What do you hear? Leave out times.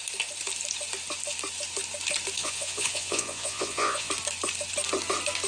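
Pork meatballs frying in hot oil in a pan, a dense sizzle full of crackles and pops from spitting fat.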